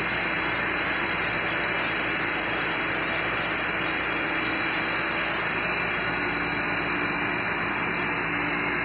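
Schutte 305 Linear CNC tool and cutter grinder running with its coolant spraying onto the wheel and workpiece, heard through the machine's closed enclosure: a steady hiss with a constant low hum.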